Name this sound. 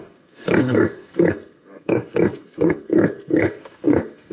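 pig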